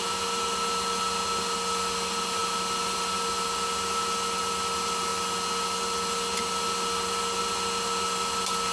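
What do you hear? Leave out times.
Electric hair clippers running with a steady buzzing hum while cutting short hair, with a few faint crackles as they pass through the hair.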